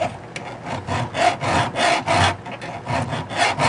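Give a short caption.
Flat hand file rasping back and forth across a thin stainless steel sheet clamped in a vise, filing down the raised dimple punched into the sheet.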